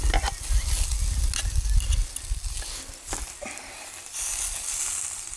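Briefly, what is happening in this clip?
Meat sizzling in a small grill basket over a wood campfire, a steady high hiss that comes and goes in long stretches, with scattered sharp crackles.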